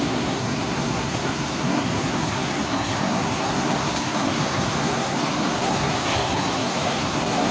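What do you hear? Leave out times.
Steady rushing of a shallow creek flowing over stones, gradually getting louder.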